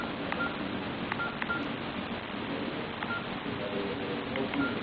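Keypad tones of an LG KS10 phone: a soft key click followed by a short high beep each time the navigation key is pressed, about six presses, three in the first second and a half and the rest a little later.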